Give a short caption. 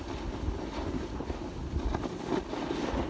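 Wind buffeting a phone microphone.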